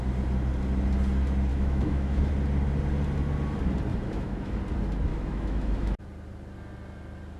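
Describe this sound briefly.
Car engine and road noise heard inside a moving car's cabin.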